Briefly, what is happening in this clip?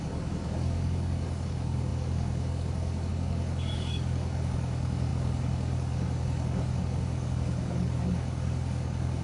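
Diesel engine of a JCB backhoe loader running steadily while it digs a trench.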